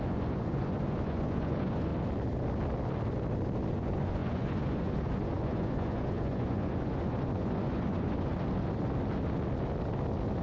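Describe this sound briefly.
Heavy wind noise buffeting the microphone at motorway speed, over a vehicle engine droning steadily at cruise.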